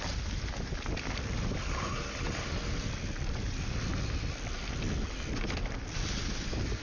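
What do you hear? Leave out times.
Mountain bike riding a rough trail: wind buffeting the microphone over a steady low rumble of tyres, with constant small clicks and rattles from the bike over the ground.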